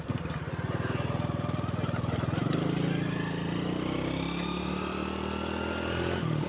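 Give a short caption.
Honda Astrea Grand motorcycle's small four-stroke single-cylinder engine under way, heard from the rider's seat.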